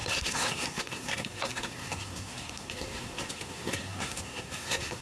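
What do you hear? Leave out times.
Scattered clicks, knocks and scrapes of rough stones being handled and set by hand, and of a hand rubbing over a plastered surface.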